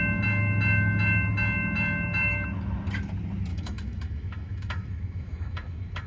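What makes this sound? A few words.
crossing bell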